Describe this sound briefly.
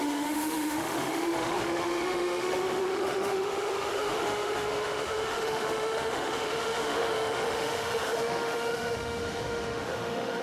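Hankyu 3300 series electric train departing.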